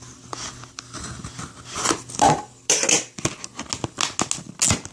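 Security sticker being peeled and torn off the edge of a plastic DVD case, with scratching and a string of sharp clicks from the case, loudest in the second half.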